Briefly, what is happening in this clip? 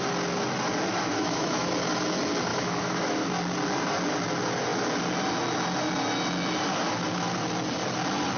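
Live noise-rock band playing: heavily distorted electric guitars and drums in a dense, unbroken wall of sound.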